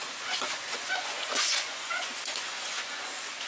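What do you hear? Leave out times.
Scattered light clicks, taps and scrapes of small wooden pieces, a bolt and a steel ruler being handled and set down on a wooden workbench.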